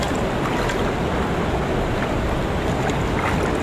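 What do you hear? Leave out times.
Steady rain falling on a car, heard from inside the car.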